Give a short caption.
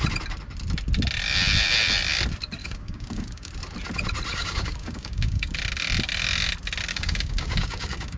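Sailboat's inboard engine running slowly at low revs, a steady low rumble, with wind on the microphone.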